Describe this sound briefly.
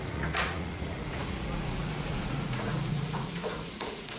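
Diced smoked beef, onion and carrot sizzling in margarine in a nonstick frying pan, with a spatula scraping and clicking against the pan as the mix is stirred.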